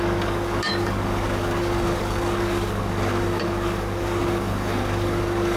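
A steady machine hum with a few sharp metallic clinks and knocks, the loudest about half a second in and another near three and a half seconds in.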